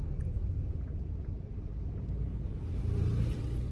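Steady low rumble inside a car's cabin, swelling slightly about three seconds in.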